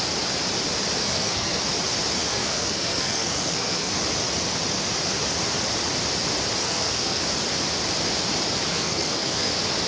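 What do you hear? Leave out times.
Steady rushing of a fast river over rocks and rapids.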